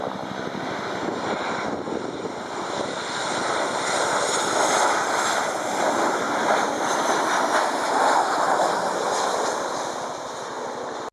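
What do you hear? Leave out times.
Boeing 737 jet engines passing low overhead on landing approach, a loud rush that builds to a peak.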